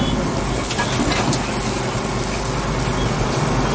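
Steady hiss and low hum of a dosa griddle station, with a few faint scrapes as cheese is grated by hand over a dosa on the griddle.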